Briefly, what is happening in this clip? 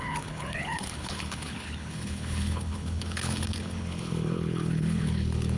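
Very young puppies crying.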